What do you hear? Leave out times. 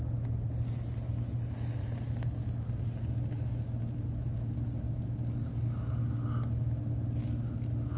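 A steady low mechanical hum, like an engine or motor running, with a few faint crackles.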